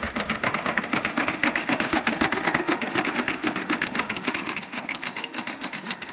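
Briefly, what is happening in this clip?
Hand-pushed maize planter rolling over ploughed soil.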